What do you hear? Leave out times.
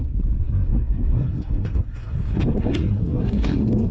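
Hiking boots stepping on a rocky, stony path in a steady run of sharp clacks and crunches, with wind buffeting the microphone.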